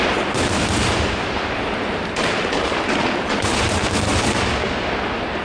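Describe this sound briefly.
Aerial firework shells of a professional display bursting in rapid succession: deep booms and sharp reports in about five heavy volleys, with a continuous din of further bursts between them.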